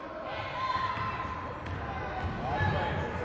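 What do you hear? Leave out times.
Basketball dribbled on a hardwood gym floor, repeated bounces echoing in a large hall.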